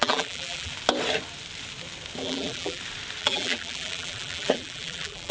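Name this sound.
stir-frying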